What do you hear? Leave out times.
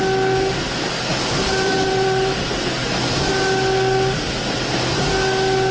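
A 5/8-inch end mill roughing 6061 aluminum on a Mori Seiki horizontal machining center under flood coolant.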